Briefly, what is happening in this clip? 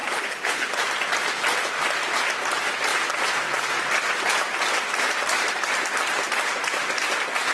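Theatre audience applauding steadily, a dense continuous clapping of many hands for the dancers' bows at a ballet curtain call.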